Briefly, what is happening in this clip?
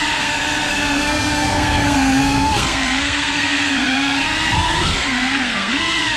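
A 3.5-inch cinewhoop FPV drone's motors and propellers buzzing steadily at a high pitch, the pitch dipping and briefly jumping several times as the throttle is eased off and punched during the flight.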